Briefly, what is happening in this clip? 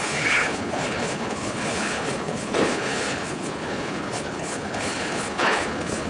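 Pencil scratching in short strokes on a sheoak handle blank, marking it out.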